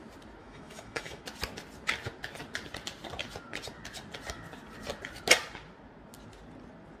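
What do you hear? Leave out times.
A deck of tarot cards being shuffled by hand: a quick run of card clicks and snaps.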